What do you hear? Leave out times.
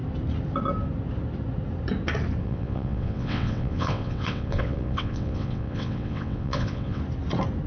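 Red silicone spatula stirring shredded cabbage, sliced bacon and beaten egg in a glass bowl: soft moist rustling with scattered light taps and scrapes against the glass.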